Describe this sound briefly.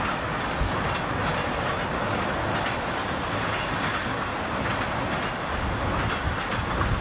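Freight train rolling across a railroad overpass, a steady noise of its cars' wheels on the rails that holds unchanged throughout.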